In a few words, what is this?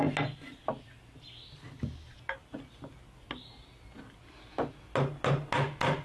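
chisel and mallet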